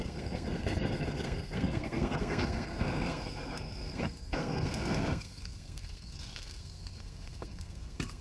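Hand-held propane torch's flame hissing as it lights the fuel in a small stove, cut off about five seconds in. After that, a few faint crackles from the newly lit fire.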